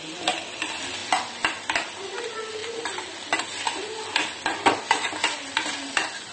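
A steel spoon scraping and clacking against a stainless-steel kadai as chopped capsicum and onion are stirred and fried, with sizzling beneath. The stirring strokes start about half a second in and come irregularly, a few a second.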